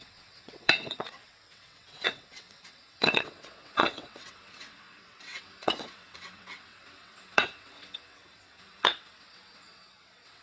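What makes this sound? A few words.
knocking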